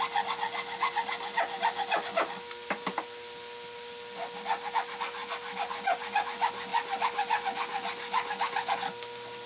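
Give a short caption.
Hand saw cutting into a wooden block in four spells of quick rasping strokes, with short pauses between them and a few knocks. A faint steady hum runs underneath.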